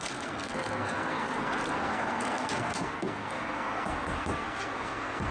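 Adhesive tape pulled and pressed onto a Hyundai Veracruz's rear quarter panel, then a run of sharp knocks as a fist raps the body near the rear wheel arch. The knocks are a test to reproduce the rattle being chased in the rear underbody.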